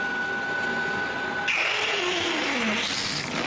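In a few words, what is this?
vacuum cleaner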